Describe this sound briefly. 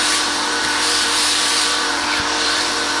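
Tornador air cleaning tool blasting compressed air into a looped-fabric car floor mat, a loud steady hiss over a steady machine hum.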